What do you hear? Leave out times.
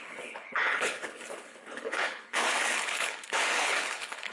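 Cardboard shipping box being opened by hand: packing tape cut and torn and the flaps pulled apart, making a run of uneven crinkling, scraping bursts.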